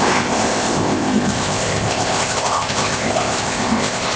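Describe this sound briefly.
Classic cars and a gasser-style hot rod cruising slowly past, engines running, amid steady crowd chatter.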